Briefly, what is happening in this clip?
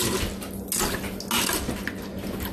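A spoon stirring pinto beans and ham in water in an Instant Pot's inner pot, clinking against the pot several times.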